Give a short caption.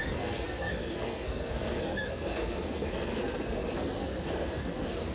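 Freight train of coal hopper cars rolling past close by.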